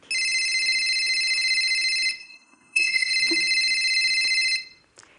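Telephone ringing twice, each ring a steady tone about two seconds long with a short pause between.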